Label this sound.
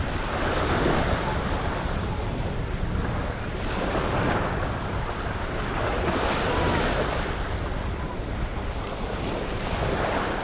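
ocean waves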